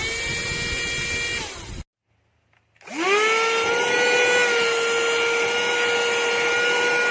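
Rechargeable handheld car vacuum cleaner's motor switching on and spinning up to a steady high whine. It cuts off about two seconds in, then starts up again a second later and runs on steadily.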